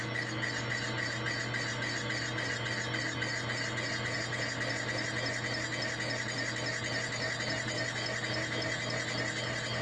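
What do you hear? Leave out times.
Metal lathe running with an aftermarket Husqvarna 372XP chainsaw cylinder spinning in the chuck while a very light cut (a tenth of a thousandth) is taken on the squish band.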